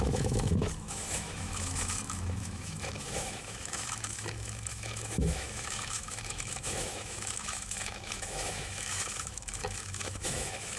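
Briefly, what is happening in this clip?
Dry iron oxide pigment and chalk pebbles being crushed and sifted into powder: crackling, crumbling and scraping.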